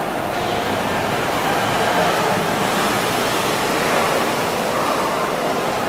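Steady, even rushing hiss of background noise, like wind or air noise on the microphone, with no distinct events.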